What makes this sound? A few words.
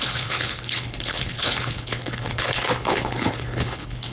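card pack wrapper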